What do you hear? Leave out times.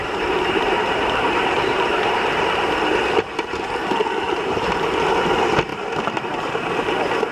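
Gauge 1 live-steam model train running along its track, heard from on board: a steady, fast mechanical clatter and rush of wheels on rails and the running gear.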